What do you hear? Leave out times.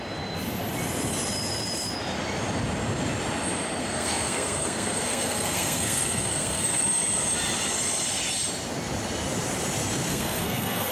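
BNSF intermodal train's double-stack container cars and trailer flatcars rolling past, a steady rumble of steel wheels on rail with high-pitched wheel squeals that come and go.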